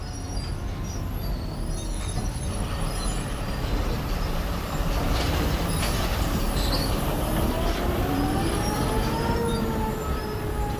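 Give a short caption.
Large open-pit mining haul truck driving past close by: a loud, heavy rumble with a whine that rises and falls in pitch as it moves.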